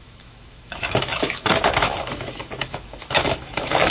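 Irregular light clicks, knocks and rustling of close handling noise, starting about a second in and with two louder knocks near the end.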